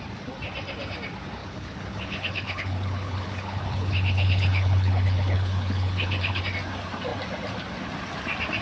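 Frogs calling with short, rapid, rattling croaks, about six in a row, each about half a second long. They sit over the trickle of a small stream cascade and a steady low hum.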